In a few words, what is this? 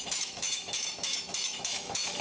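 trip hammer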